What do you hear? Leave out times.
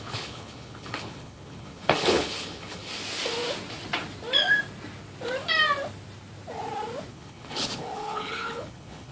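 Bengal cats meowing while they play-wrestle: a string of about six short, high-pitched meows.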